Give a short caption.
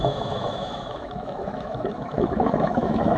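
Scuba diver's breathing through a regulator underwater.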